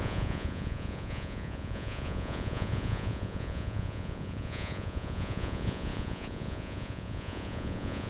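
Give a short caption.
Covered hopper cars of a long freight train rolling past: a steady rumble of steel wheels on rail, with scattered clanks from the cars' running gear.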